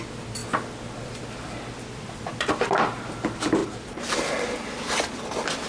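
Hands handling a cardboard box and its packing: scattered light taps and knocks of cardboard, the sharpest about two and a half seconds in, and soft rustling of paper and foam packing sheet in the second half.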